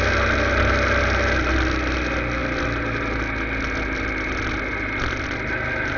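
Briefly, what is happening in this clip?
Motorcycle riding at cruising speed: engine running with heavy wind rumble on the microphone.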